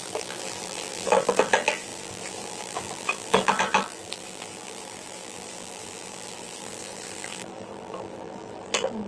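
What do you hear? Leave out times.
Sliced mushrooms, garlic and onion frying in oil and melting butter in a stainless steel pan, a steady sizzle that eases off a little.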